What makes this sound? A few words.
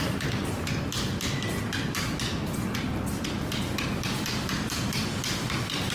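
footsteps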